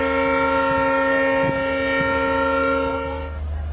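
Horn of a WDP-4D diesel locomotive sounding one long, steady blast of several notes at once, which cuts off about three and a half seconds in. A low rumble continues underneath.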